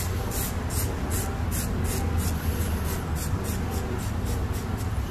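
Straight razor slicing through a section of wet hair held between the fingers: a run of short, crisp scraping strokes, about three a second, with a low steady hum underneath.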